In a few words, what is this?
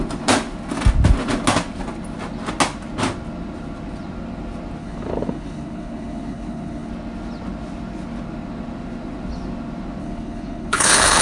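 welder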